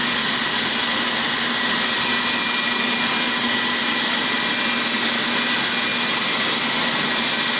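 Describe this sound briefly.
Anex electric food processor running at full speed, its motor whining steadily as the blade grinds a thick cooked kabab mixture.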